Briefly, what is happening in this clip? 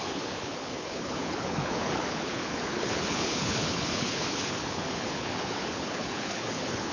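Small Gulf of Mexico waves breaking and washing up the sand at the water's edge.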